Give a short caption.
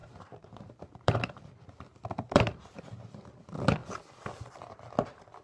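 Plastic film on a sealed cardboard pack being pulled and picked at by hand: irregular crinkling and rustling with sharp clicks and taps. The pack is hard to open.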